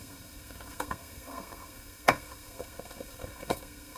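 Three sharp plastic clicks, the loudest a little past halfway, as a dishwasher's lower spray arm is lifted and worked onto its center hub.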